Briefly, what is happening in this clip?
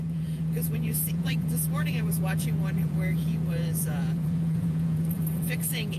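Inside a moving car: a steady low hum of engine and road noise in the cabin, under a woman talking.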